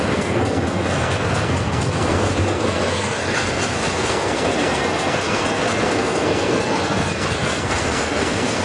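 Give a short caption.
Double-stack intermodal freight cars rolling past close by: a steady, loud rumble and rattle of steel wheels on the rails.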